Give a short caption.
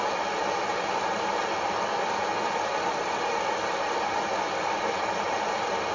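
Kaffelogic fluid-bed coffee roaster mid-roast: its fan blowing hot air up through the roasting chamber with a steady, even whoosh.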